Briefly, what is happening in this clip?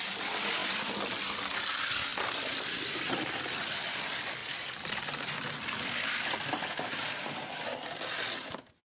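Two 1:64 die-cast cars, a Johnny Lightning 1929 Model A Truck and a Hot Wheels Shoe Box, rolling fast down a gravity race track: a steady hissing rattle of small wheels on the track with a few light clicks.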